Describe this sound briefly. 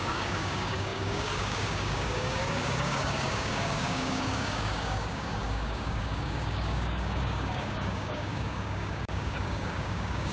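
Fire trucks' diesel engines running as the rigs pull away through city streets, with traffic noise throughout.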